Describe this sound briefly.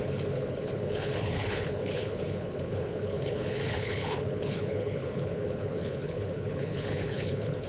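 A hand kneading minced sausage meat into dry stuffing crumbs in a plastic jug: irregular scraping and rustling, with three sharp knocks, over a steady low hum.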